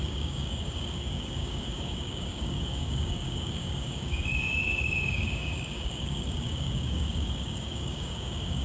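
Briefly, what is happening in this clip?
Crickets chirring in a steady, unbroken high drone over a low, uneven rumble.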